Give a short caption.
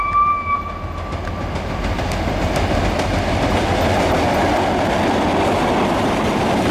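An electric commuter train running into and past a station platform, with steady high-pitched whining tones over the rumble of the cars.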